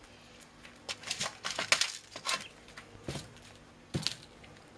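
Young peacock pecking at its food in a metal bowl: an irregular run of sharp taps and clicks of beak on metal and food, from about a second in until just past four seconds.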